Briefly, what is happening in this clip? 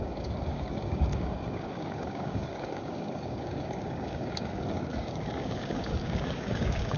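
Meat sizzling as it fries in a cast-iron kazan over a wood-fired stove, a steady frying hiss, with a few sharp crackles from the burning firewood.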